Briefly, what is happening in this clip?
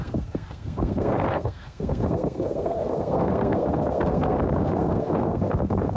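Wind buffeting the microphone, loud and coming in gusty surges.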